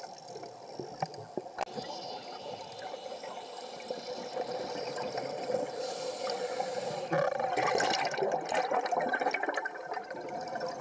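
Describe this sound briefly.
Scuba breathing heard underwater.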